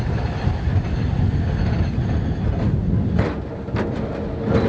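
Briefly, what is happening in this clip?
Canadian Pacific Railway hi-rail truck riding the rails with a steady rumble.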